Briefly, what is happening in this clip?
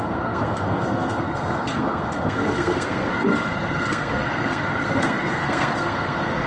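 Steady running noise inside a moving 285 series Sunrise Seto sleeper train, with a constant whine throughout.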